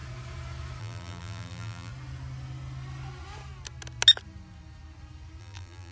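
Holy Stone HS175D drone's motors buzzing steadily; the buzz drops in pitch about three and a half seconds in as the drone throttles back. A quick cluster of sharp clicks about four seconds in is the loudest sound.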